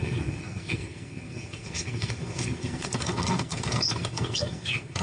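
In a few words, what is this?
chick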